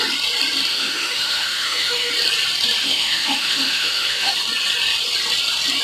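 Water tap running steadily into a bathroom sink, an even hiss.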